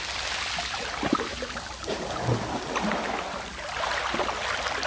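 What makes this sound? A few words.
river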